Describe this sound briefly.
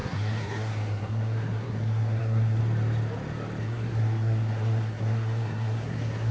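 Several Porsche 991 GT3 naturally aspirated flat-six engines running at low revs as the cars roll slowly past in a queue.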